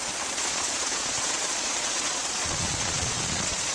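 Heavy rain hitting a tarp overhead, a steady dense hiss. About three seconds in, a low rumble joins it.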